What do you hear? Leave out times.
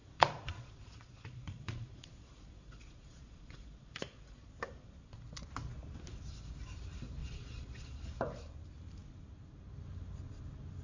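Wooden rolling pin rolling out dough on a marble countertop: scattered sharp knocks and clacks of the pin against the stone, a few of them loud, with soft rubbing of hands on floured dough between them.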